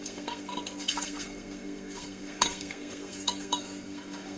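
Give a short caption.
Several light clinks against a large glass jar.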